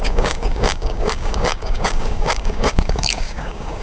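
Close-up chewing of a mouthful of crunchy mixed seeds with yogurt: a steady run of crisp crunches, about three or four a second, easing off after about three seconds, when a brief high ring is heard.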